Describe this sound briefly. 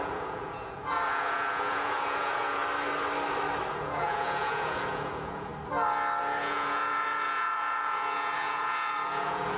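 Nathan Airchime P5 five-chime locomotive horn of the newer cast, blown in a long run of loud chord blasts.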